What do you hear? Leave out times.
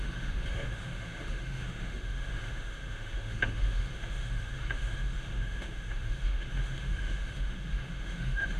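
Steady rush of water in the wake of a sailboat under way, with wind buffeting the microphone.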